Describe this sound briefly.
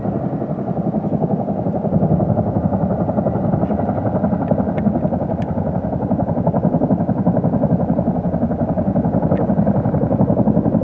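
Tandem-rotor Chinook-type helicopter flying past, the rapid steady beat of its two rotors mixed with turbine noise.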